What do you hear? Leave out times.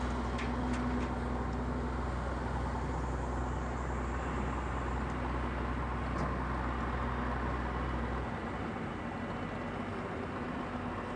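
Diesel engine of a Doosan crawler excavator running steadily under load while it digs earth and loads a dump truck.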